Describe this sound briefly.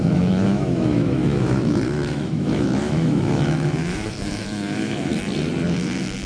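Several motocross dirt bikes racing, their engines revving up and down as they shift and pass. The engine notes overlap, rising and falling throughout.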